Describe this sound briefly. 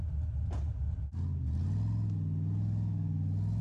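Jeep Comanche off-road truck's engine running loudly under load, revving up and down as it crawls the trail.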